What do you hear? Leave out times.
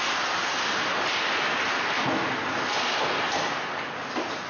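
Ice hockey play: skates scraping the ice, with scattered sharp knocks of sticks and puck over a steady rush of noise.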